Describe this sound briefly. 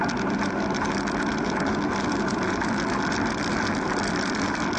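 Car traffic passing through a street intersection, with two sharp clicks.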